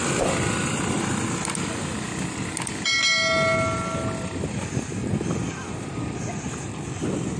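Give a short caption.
Quad bike engine running as it drives off across the sand.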